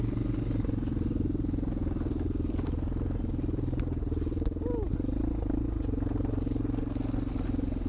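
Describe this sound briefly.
Honda 400EX quad's single-cylinder four-stroke engine running at steady, moderate revs under way on a dirt trail, with little change in pitch.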